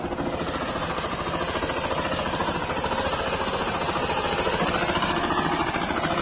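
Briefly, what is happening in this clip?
VST Shakti 130 DI power tiller's single-cylinder diesel engine running under load as its rotary tines till the soil, with a fast, even beat.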